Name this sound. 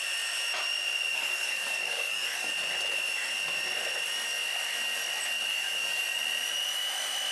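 hand mixer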